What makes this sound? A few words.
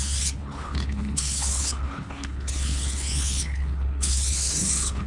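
spray can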